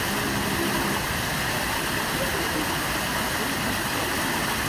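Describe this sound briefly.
Water from an artificial rock waterfall falling in thin sheets over stacked boulders and splashing into a shallow pool: a steady, even rush of falling water.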